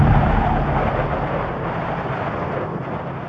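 Blizzard wind blowing, a steady rushing noise that slowly fades.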